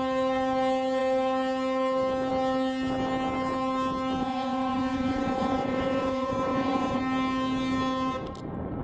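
Ship's horn sounding one long, steady, loud blast that cuts off about eight seconds in, with a rushing noise rising under it partway through.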